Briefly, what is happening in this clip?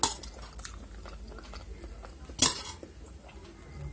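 Soft chewing of pasta.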